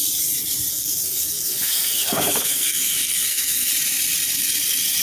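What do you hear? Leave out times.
Small electric motor and gears of a line-following toy tank running as it drives along a drawn marker line.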